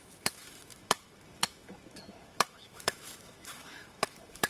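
Meat cleaver striking roasted pork on a bamboo spit, about seven sharp hits at an uneven pace.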